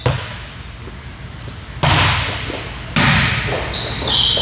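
Volleyball hits echoing in a gymnasium: a sharp smack about a quarter-second in that rings off into the hall, then more hits and hall noise from about two seconds on, with a few short high squeaks near the end, typical of sneakers on a gym floor.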